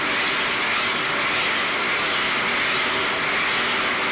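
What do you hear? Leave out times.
Gas blowtorch flame burning with a steady loud hiss, heating the water pot of a Hero's steam engine.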